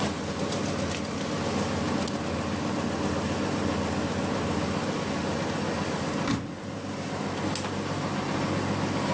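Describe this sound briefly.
Front-loading washing machine running with a steady mechanical hum, with a few sharp clicks.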